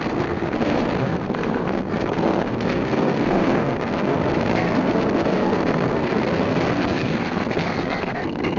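Steady wind rushing over the microphone, mixed with the running and road noise of a car, heard from inside the moving car.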